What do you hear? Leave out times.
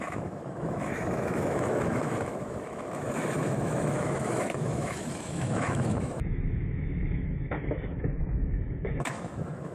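Skateboard wheels rolling over concrete, broken by several sharp knocks and slaps of the board as tricks are tried and landed.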